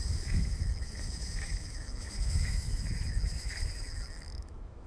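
Shimano Stella 2500 spinning reel's drag buzzing steadily as a hooked heavy fish strips line off it, stopping abruptly near the end.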